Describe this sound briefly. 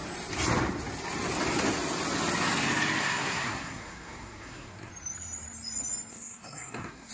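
Diesel Labrie Automizer side-loading garbage truck working a street.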